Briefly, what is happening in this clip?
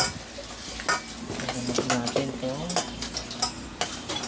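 Irregular clicks, taps and clatter of an electric fan's motor assembly and hand tools being handled and set down on a workbench, plastic and metal parts knocking together.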